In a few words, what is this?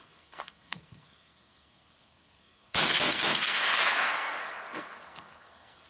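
rifle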